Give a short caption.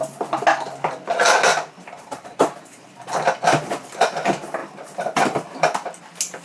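A window frame being worked loose and lifted out of its opening by hand: irregular knocks, clicks and short rattles as the frame shifts against its surround.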